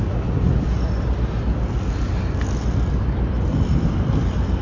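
Steady low rumble of harbour noise: tugboat engines working a large container ship alongside its berth.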